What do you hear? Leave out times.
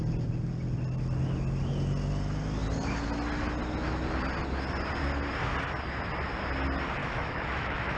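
1985 Honda V65 Sabre's liquid-cooled V4 engine running under way.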